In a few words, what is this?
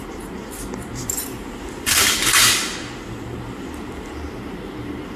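surgical instruments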